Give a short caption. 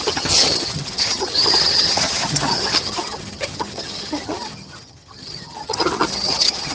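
A flock of backyard hens clucking softly as they forage, with a high, steady buzz that comes and goes behind them.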